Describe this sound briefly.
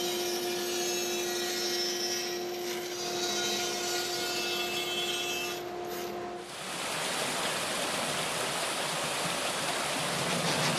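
Woodworking power tools cutting a wood strip: a drill press boring holes and a bandsaw cutting out slots, over a steady motor hum.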